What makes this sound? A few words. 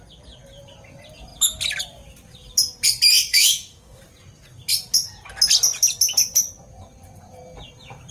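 lovebird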